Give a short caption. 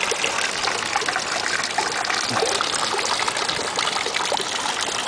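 Rainwater overflow from a roof collection system pouring out of a white plastic pipe and splashing into a water-filled plastic wading pool: a steady trickling splash.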